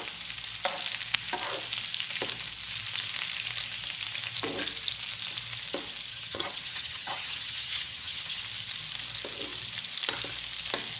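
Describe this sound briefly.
Sliced red onion, carrot and garlic sizzling in oil in a non-stick wok, with a metal spatula stirring and tapping against the pan.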